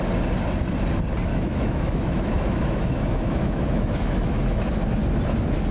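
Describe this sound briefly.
Diesel locomotives running at low speed: a pair of Class 08 shunters with English Electric six-cylinder engines drawing up and passing close by, beside a standing Class 50. Steady throughout.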